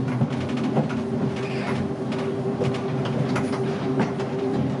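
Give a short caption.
Leeds Horsfield tram No. 180 running along the track under power.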